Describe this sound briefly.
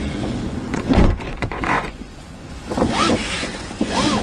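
Keys jangling amid a run of irregular clicks, rattles and knocks from someone handling things while getting into a car.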